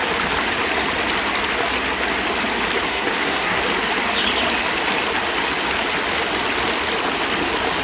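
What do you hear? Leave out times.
Shallow woodland stream burbling steadily as it runs over a low rocky step. A few short, faint songbird chirps sound now and then.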